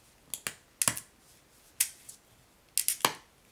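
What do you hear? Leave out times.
Plastic box-jointed wall panels of a dice tower kit being pressed and snapped together by hand. There are about five clusters of sharp clicks and snaps.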